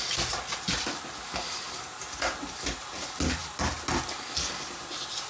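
Jigsaw puzzle pieces being handled and set down, a scattered series of light knocks and clicks, loudest about three and a half to four seconds in.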